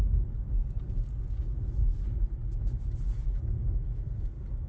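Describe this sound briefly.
Steady low rumble of engine and tyre noise heard from inside the cabin of a moving car.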